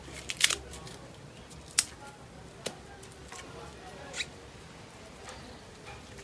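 Corn husks being pulled and torn off an ear of corn by hand: faint rustling broken by a few sharp snaps and crackles.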